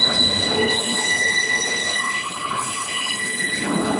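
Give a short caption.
Freight train of autorack cars rolling past, their steel wheels squealing in several steady high-pitched tones that come and go over the rumble of the cars.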